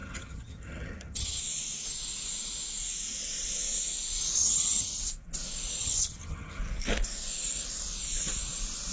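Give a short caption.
Aerosol spray paint can hissing in long sprays, with several short pauses where the nozzle is released, as light-blue lines are sprayed onto a wall.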